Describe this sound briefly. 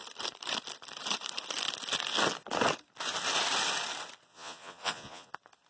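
Clear plastic poly bag crinkling and rustling in irregular bursts, with a few sharper crackles, as a plush toy inside it is handled.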